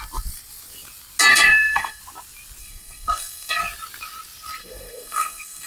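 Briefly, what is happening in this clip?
Metal utensil clinking against a black cast iron skillet over a campfire.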